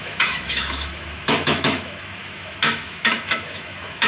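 A metal spoon pressing rice flat in an aluminium pressure cooker, scraping and knocking against the pot in a string of irregular sharp knocks as the half-cooked biryani rice is levelled.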